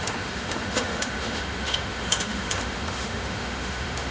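Light, irregular metallic clicks and ticks of a small wrench working a screw as it is tightened carefully on a CNC 3018 Pro's aluminium base frame, over a faint steady low hum.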